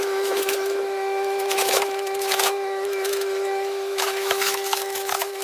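Kubota KX057 mini excavator running with a steady whine while its bucket and thumb crush and splinter fiberglass and wood boat debris, heard as several crackling, crunching bursts.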